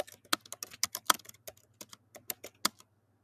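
Computer keyboard typing: a quick, irregular run of key clicks, with a short pause near the end.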